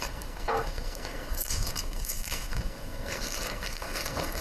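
Fresh Thai basil and culantro sprigs being torn apart by hand, with a few sharp, crisp snaps of the stems and soft leaf rustling between.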